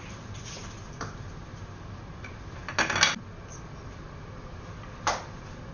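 Kitchen utensils clattering: a few light clicks, then a louder clatter of spatulas on a plate about three seconds in, and a single sharp knock of a spatula against the frying pan a couple of seconds later.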